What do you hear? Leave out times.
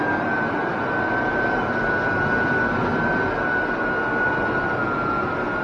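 Electric high-speed floor burnisher running with its pad on vinyl composition tile: a steady motor whine over a dense whooshing hum.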